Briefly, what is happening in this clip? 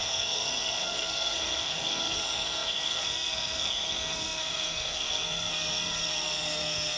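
Electric pipe-threading machine running steadily, its motor and gear drive giving a constant whine while the die head cuts a thread on a steel pipe turning in the chuck.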